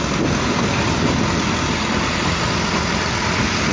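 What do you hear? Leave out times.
Classic farm tractor engines, orange Allis-Chalmers among them, running at low speed as the tractors drive past one after another.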